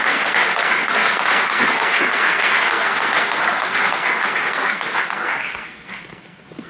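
Audience applauding: a dense patter of hand-clapping that dies away about six seconds in, leaving a few scattered claps.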